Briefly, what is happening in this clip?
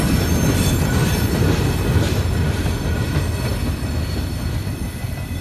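Loaded Norfolk Southern woodchip gondola cars rolling past on a curve.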